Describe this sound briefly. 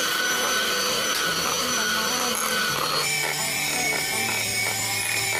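Electric hand mixer running steadily, its twin beaters whisking runny egg, sugar and oil cake batter in a glass bowl: a continuous motor whine with a few sharp ticks.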